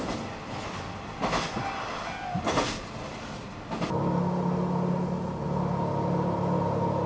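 Diesel railcar running along the track: a steady rumble of wheels on rail with a couple of sharp knocks. About three and a half seconds in, the sound switches to a steady low engine hum with a thin higher whine.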